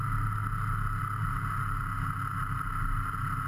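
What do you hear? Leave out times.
Motorcycle engine running at road speed, heard from a camera mounted on the moving bike, over a steady rush of wind.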